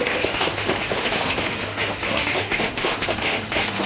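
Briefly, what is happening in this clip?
Audience applause: dense clapping that goes on without a break, over a steady low hum from an old 1990s recording.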